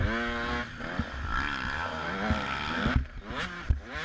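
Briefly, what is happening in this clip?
Dirt bike engine heard from the bike's own mounted camera, revving and easing off again and again, its pitch climbing and dropping as the throttle opens and closes, over a steady low rumble.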